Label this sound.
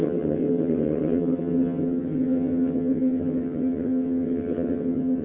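boat engine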